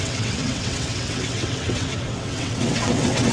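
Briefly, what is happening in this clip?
Steady rush of running water, as from a garden hose running on a patio.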